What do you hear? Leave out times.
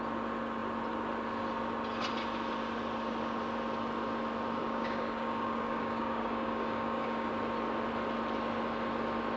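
Diesel-electric locomotive engine running steadily as the train creeps slowly into the platform, a constant drone with a few faint clicks.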